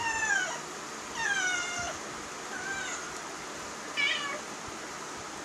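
A domestic cat meowing four times, short calls mostly falling in pitch, begging for food during a meal.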